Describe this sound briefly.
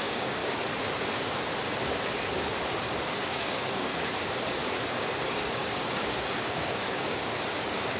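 Insects trilling steadily in a fast-pulsing high note over an even, steady hiss, with a few faint knocks.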